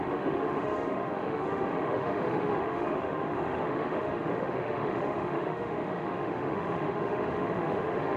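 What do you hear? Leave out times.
Freight train cars rolling past on the rails: a steady, even rumble of steel wheels, with no breaks or changes.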